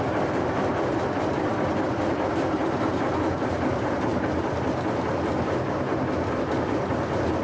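Ruston and Hornby diesel locomotive running, heard from inside its cab: a steady engine rumble mixed with the rattle of the locomotive on the track.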